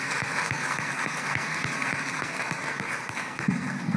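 An audience applauding, with one set of hands clapping evenly about three times a second above the rest. The clapping stops shortly before the end.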